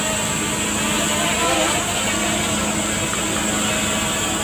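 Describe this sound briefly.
DJI Mini 2 quadcopter drone hovering overhead, its propellers giving a steady whine whose pitch stays constant.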